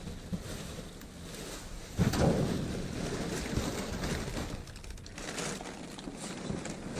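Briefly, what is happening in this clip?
Plastic wrapping, bubble wrap and cardboard rustling and crinkling as things are pulled about in a dumpster, with wind gusting over the microphone.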